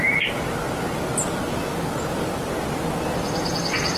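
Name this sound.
bird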